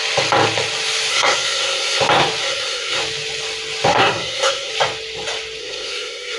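Steel spoon stirring boiled peas and fenugreek leaves into thick masala in a nonstick kadai, with a faint sizzle under it. The spoon knocks and scrapes against the pan about once a second, loudest near the middle.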